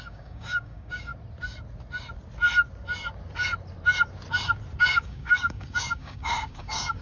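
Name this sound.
honk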